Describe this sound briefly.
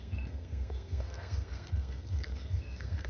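Outdoor ambience: wind rumbling on the microphone, with short high chirps of small birds scattered through and a few faint clicks.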